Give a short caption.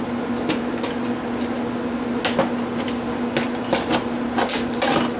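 Irregular light clicks and taps as a laptop's LCD panel, its plastic bezel and its cables are handled and taken apart by hand, over a steady low hum.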